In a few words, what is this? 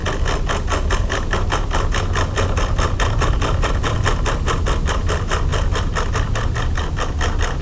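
clock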